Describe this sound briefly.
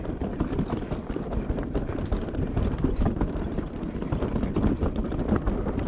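Mountain bike riding over rocks and roots: many small knocks and rattles over a steady rush of wind on the microphone.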